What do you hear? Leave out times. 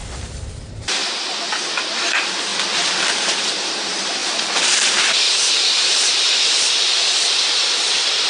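Outdoor sounds: low rumble with a few sharp knocks.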